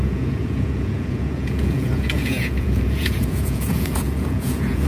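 Short, irregular clicks and creaks from a fishing rod and reel being worked while the line is snagged, over a steady low hum.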